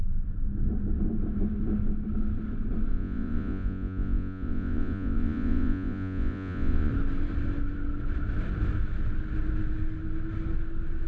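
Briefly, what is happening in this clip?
Solar car's electric drive motor whining over heavy wind and road rumble on the onboard microphone.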